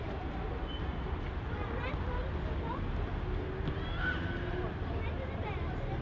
Volos, Greece - Children playing in the park
Children playing football in the park, while a little girl chases the ball screaming